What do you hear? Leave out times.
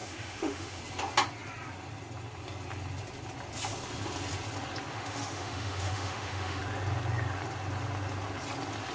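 Gulab jamun dough balls deep-frying in hot oil in a karahi.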